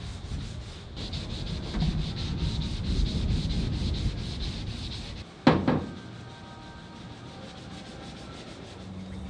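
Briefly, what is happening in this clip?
Sandpaper on a hand sanding block rasping back and forth over the primed front fender flare of a 1969 Porsche 911 during block sanding for paint.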